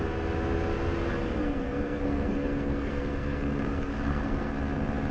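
Honda CBR250RR's parallel-twin engine running steadily at about 100 km/h, heard from the rider's seat with wind rushing over the microphone. The engine note drops slightly about a second in, then holds steady.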